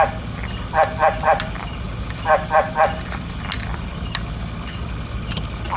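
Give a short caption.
A frog calling.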